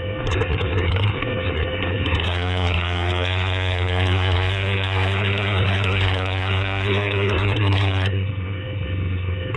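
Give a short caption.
Dirt-track stock car's engine running hard, heard from inside the car. It is loud throughout, its pitch rising and falling as the car lifts for the turns and accelerates down the straights.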